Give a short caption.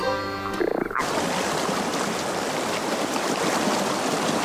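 Steady rush of a flowing stream.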